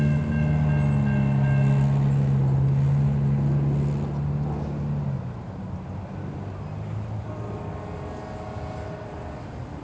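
Railroad crossing bell ringing, stopping about two seconds in as the gates lift. Under it a loud low engine hum that drops away about five seconds in, then cars driving over the crossing.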